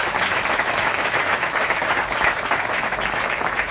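Audience applauding, dense and steady.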